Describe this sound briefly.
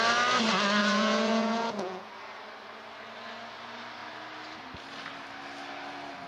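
Rally cars at full stage speed, engines revving hard and shifting up and down through the gears. There are three loud, close passes.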